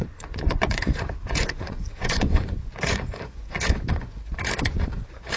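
Small hand ratchet clicking in short irregular runs as it tightens the taillight's mounting nuts onto their studs.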